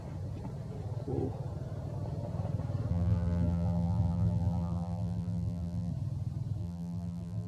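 Low, steady rumble of a motor vehicle's engine running, swelling about two and a half seconds in and easing after about five.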